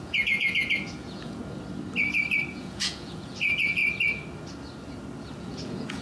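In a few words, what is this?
songbird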